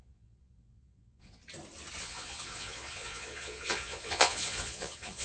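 Carbonated soda being poured out of a plastic bottle into a kitchen sink. A steady splashing pour starts about a second in, with a few louder splashes along the way.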